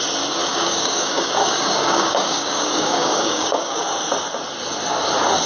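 Small onions and tomatoes sizzling steadily in oil in a non-stick pot, cooked down until soft, while a spatula stirs them. A few light taps of the spatula against the pot are heard.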